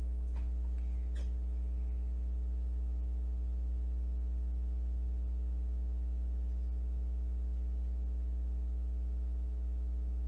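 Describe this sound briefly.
Steady electrical mains hum.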